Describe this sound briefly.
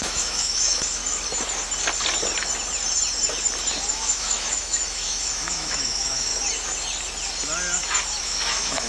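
Steady, high, pulsing insect chorus in bush.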